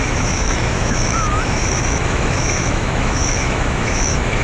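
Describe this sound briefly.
Forest insect chorus: a steady, high pulsing trill over a soft background hiss, with a couple of faint short bird chirps.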